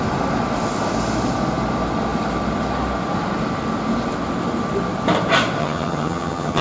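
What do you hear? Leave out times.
Diesel buses running at a bus station: a steady engine hum.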